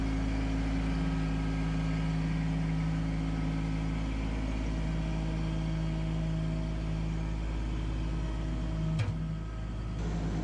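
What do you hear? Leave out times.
Kubota LX2610 compact tractor's three-cylinder diesel engine running steadily while it grades soil and gravel with a box blade.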